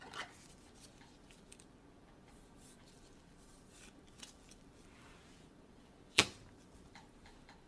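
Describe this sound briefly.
Trading cards handled in gloved hands: faint rustling and sliding of cards against plastic as a card goes into a rigid top loader.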